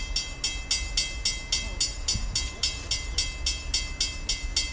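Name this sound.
pulsing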